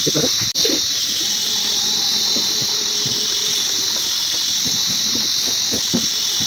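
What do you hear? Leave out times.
A steady, high-pitched chorus of insects chirring, with a few faint knocks and taps.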